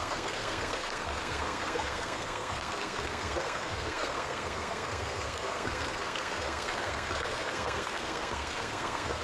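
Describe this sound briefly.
Shallow stream water running and sloshing as a large wooden gold pan is swirled and dipped in it to wash the concentrate.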